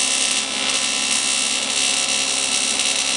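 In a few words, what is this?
TIG welder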